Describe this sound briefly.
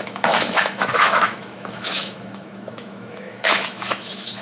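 A cardboard product box being opened by hand: the inner tray is slid and scraped out of its sleeve, with short rustles, scrapes and light knocks in several clusters.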